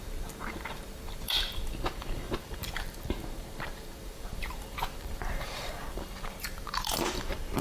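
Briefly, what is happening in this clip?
Chewing and biting as meat is eaten off a beef bone.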